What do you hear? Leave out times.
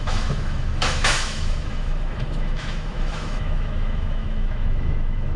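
Lorry's diesel engine running steadily, heard inside the cab as a constant low drone while driving.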